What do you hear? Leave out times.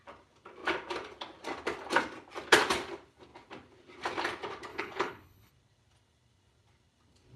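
A kitchen drawer being rummaged for utensils: two spells of metal utensils clattering and rattling.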